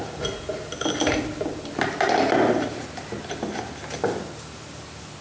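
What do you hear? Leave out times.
Light knocks and clinks of wooden parts and small metal fittings being handled as a Singer sewing machine cabinet's wooden frame is fitted onto its hinged tabletop.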